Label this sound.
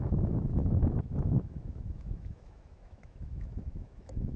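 wind noise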